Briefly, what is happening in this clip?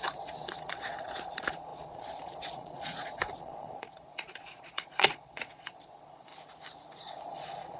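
Small plastic containers being handled and opened: scattered sharp clicks and taps of the lid and shell, with crackly bits as the contents are tipped out.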